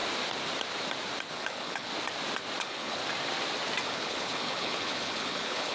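A quick run of about nine sharp ringing taps, roughly three a second, then one fainter tap, over a steady rush of flowing water.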